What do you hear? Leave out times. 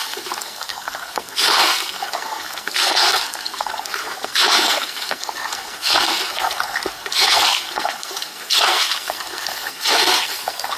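Plastic bucket scooping muddy water from a shallow ditch and tipping it out, bailing the ditch dry.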